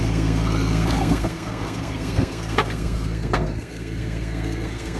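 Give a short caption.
Heavy diesel machinery engines running, a steady low drone with a few sharp knocks scattered through.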